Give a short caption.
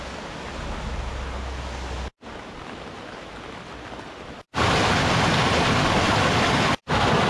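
Steady heavy rain, heard in a chain of short clips that each start and stop abruptly.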